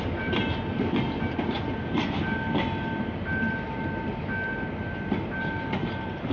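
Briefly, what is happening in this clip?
G22 diesel-electric locomotive's horn blast.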